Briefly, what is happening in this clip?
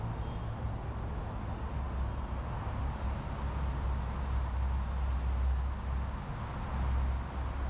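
Steady road traffic noise with a heavy low rumble.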